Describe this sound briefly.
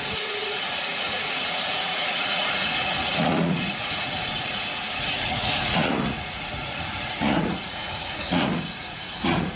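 GWR Manor-class 4-6-0 steam locomotive standing with steam hissing steadily.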